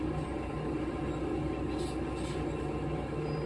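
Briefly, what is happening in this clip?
KiHa 11 diesel railcar running, heard from on board: a steady engine drone with a hum and rail rumble underneath.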